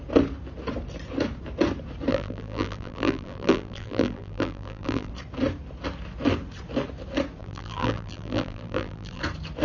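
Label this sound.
ice chewing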